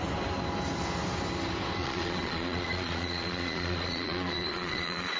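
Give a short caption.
Freight train of tank cars rolling past, with a steady rumble and clatter from the wheels on the rails and a thin, steady high squeal from the wheels on the curving track.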